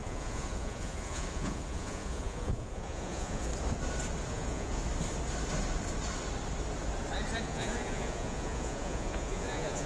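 Steady low rumbling noise of vehicles in a covered car park, with voices faintly under it.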